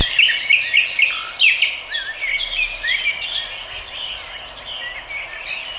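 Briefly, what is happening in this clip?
A chorus of many birds calling at once, overlapping quick chirps and short whistled notes, over a faint steady high hiss.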